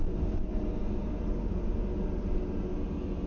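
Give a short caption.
Scania OC09 five-cylinder CNG engine of a Scania Citywide low-floor city bus running steadily under way, heard from inside the passenger cabin as a continuous low drone with road rumble.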